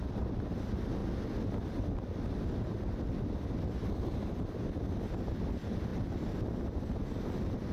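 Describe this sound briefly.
Steady rumbling wind buffeting on the microphone, mixed with road and tyre noise, from a car driving at highway speed.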